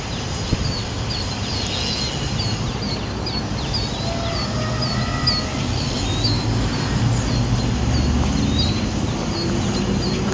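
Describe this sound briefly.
Steady low rumble of distant GE C44-9W diesel locomotives pulling a freight train slowly, mixed with wind on the microphone.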